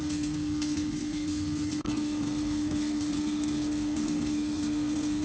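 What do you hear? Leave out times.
Workshop machinery running with a steady hum on one constant pitch over a low rumble.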